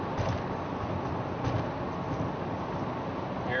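Steady road and engine noise inside the cabin of a 1996 Mercury Mystique cruising at about 68 mph. A man's voice comes in just before the end.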